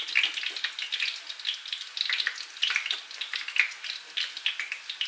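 Hot oil crackling and sizzling in a frying pan, a steady run of small irregular pops.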